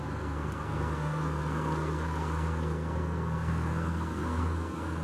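Steady low mechanical hum with a rushing noise over it, from a motor running in the background.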